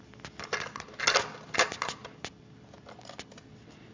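Plastic clicks and clatter as the hopper and lid of an NKOK RC toy garbage truck are worked by hand: a quick, uneven run of sharp clicks over the first two and a half seconds, then quiet.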